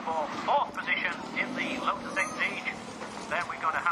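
A man's voice commentating, with rallycross car engines running steadily underneath.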